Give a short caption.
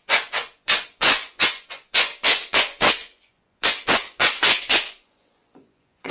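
Compressed-air blow gun blowing off wooden workpieces.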